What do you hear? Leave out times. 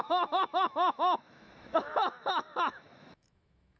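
Rushing river rapids.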